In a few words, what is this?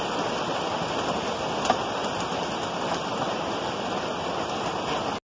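rain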